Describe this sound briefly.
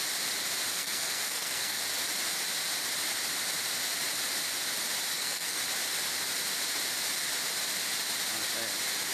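Pongour Falls, a wide tiered waterfall, pouring over rock ledges close by: a steady, even rush of falling water that never lets up.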